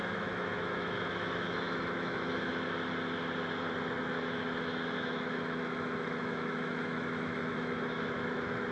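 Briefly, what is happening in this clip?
Rotax 582 two-stroke twin of a Buckeye powered parachute running steadily with its propeller turning.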